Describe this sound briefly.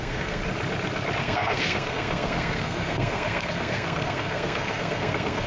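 A boat's outboard motor idling steadily, with wind and water noise.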